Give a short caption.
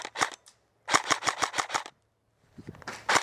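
KWA SR10 airsoft rifle firing in rapid bursts.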